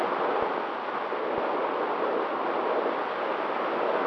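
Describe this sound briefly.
Steady rush of wind and propeller noise picked up by the onboard camera of a long-range FPV aircraft in flight, with a faint steady motor whine underneath.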